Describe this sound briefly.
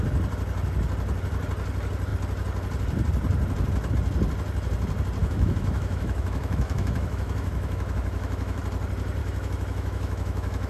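Portable bandsaw mill's gasoline engine idling steadily, with the saw not cutting.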